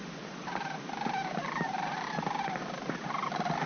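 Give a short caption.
Sandhill cranes calling overhead.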